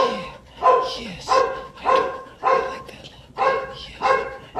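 Pit bull terrier making a steady series of short, breathy whining sounds, about eight of them evenly spaced at roughly three every two seconds, while she pants with her mouth open.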